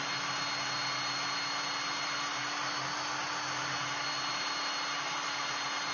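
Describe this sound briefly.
Hand-held power drill boring into the brass barrel of a Honda GL1000 steering stem lock.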